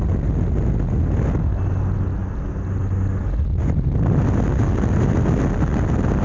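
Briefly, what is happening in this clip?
A light jump plane's engine drones steadily under heavy wind noise at the open door.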